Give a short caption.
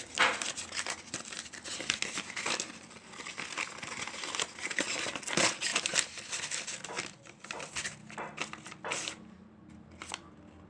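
Plastic and paper packaging rustling and crinkling as it is handled, in three spells of bursts with short pauses between them.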